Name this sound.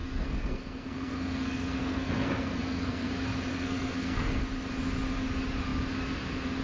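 excavator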